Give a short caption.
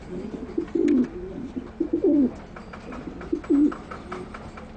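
White domestic pigeons cooing, a steady run of low coos one after another, with scattered sharp clicks among them.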